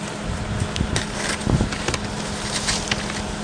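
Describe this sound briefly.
Outdoor wind and handling rumble on the camera microphone over a steady low hum, with scattered light clicks and crunches on dry gravelly ground.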